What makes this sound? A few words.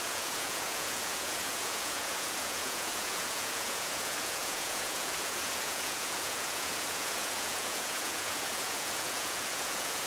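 stream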